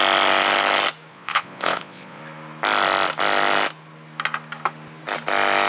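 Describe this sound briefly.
Pneumatic rivet gun hammering solid aircraft rivets through sheet metal against a bucking bar, in a rapid buzzing rattle.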